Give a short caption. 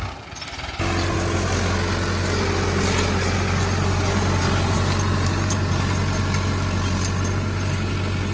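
Mahindra Arjun 555 DI tractor's diesel engine running steadily under load, pulling a three-bottom plough through hard, dry ground.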